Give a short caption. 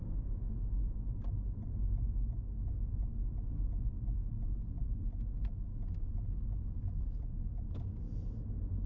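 A car driving.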